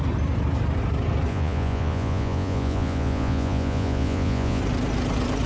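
Isuzu Giga heavy truck's diesel engine idling steadily.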